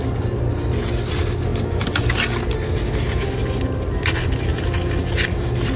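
Soft paper rustling and light scraping as a small paper tag is handled and worked with a thin wooden tool, with a few sharper ticks about a third and two-thirds of the way through, over a faint steady low hum.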